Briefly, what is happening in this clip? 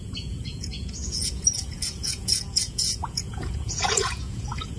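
A fishing reel clicking in quick, even ticks as line is wound in.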